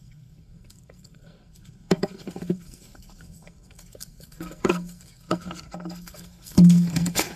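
Domestic goose pecking at a hanging plastic bucket treat toy: a series of sharp knocks, each followed by a short low ring, the loudest about six and a half seconds in. Wing flaps come near the end.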